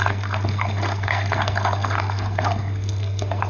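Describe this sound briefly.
A spoon stirring a thin batter of maida flour and water in a bowl: irregular wet clicks and taps against the bowl, over a steady low hum.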